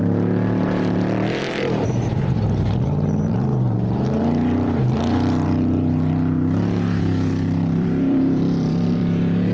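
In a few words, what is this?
race truck engine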